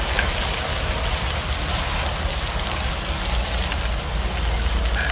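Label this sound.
rooster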